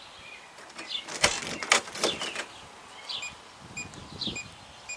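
Bird chirping repeatedly in short falling notes, with a few sharp clicks about one to two seconds in.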